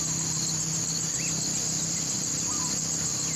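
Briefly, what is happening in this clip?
Steady high-pitched chorus of insects, finely pulsing.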